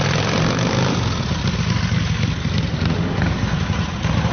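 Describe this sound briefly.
Motorcycle engines running and revving as bikes ride around.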